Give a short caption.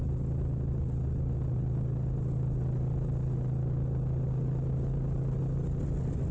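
Yamaha MT-07's 689 cc parallel-twin engine running under way in fifth gear, its note holding steady with gentle dips and rises as the throttle is eased and opened.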